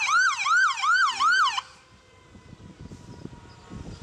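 Ambulance siren in a fast yelp, its pitch sweeping up and down about three times a second. It cuts off suddenly about two seconds in, leaving low engine and street noise.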